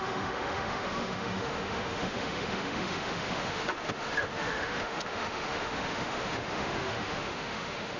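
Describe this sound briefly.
A loud, steady rushing noise with no clear pitch, like surf or wind.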